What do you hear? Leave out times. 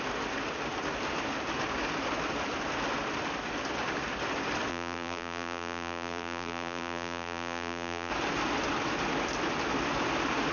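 Steady rain falling on a roof and surroundings: an even, unbroken hiss that holds the same level throughout.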